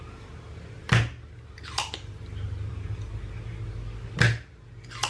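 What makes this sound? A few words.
desoldering pump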